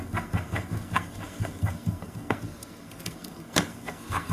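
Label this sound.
screwdriver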